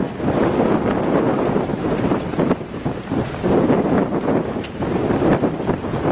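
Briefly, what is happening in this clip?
Strong wind buffeting the microphone on the foredeck of a sailing catamaran under way, mixed with the rush of sea water along the hulls. The noise is loud and gusting, with brief lulls.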